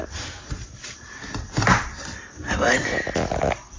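One sharp click about two seconds in, among faint scattered ticks and rustles, between softly spoken words.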